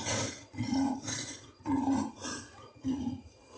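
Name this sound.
leopard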